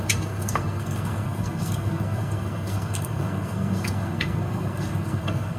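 Wooden spoon stirring a stew of potatoes, fish and broth in a stainless steel pot: wet liquid sloshing with scattered light clicks of the spoon against the pot. A steady low hum runs underneath.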